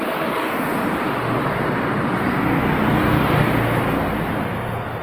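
A motorcycle passing close by on the road, its engine growing louder to a peak about three and a half seconds in and then fading away, over steady traffic noise.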